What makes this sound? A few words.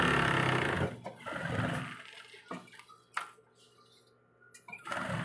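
sewing machine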